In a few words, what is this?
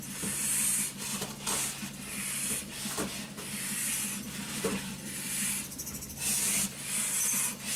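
breathing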